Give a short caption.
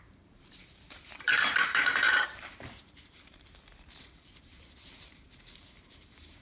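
Hands working at a plastic food-processor bowl.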